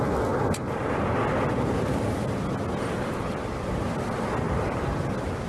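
Steady, deep rumble from the Cumbre Vieja volcanic eruption. A short click and a slight drop in level come about half a second in.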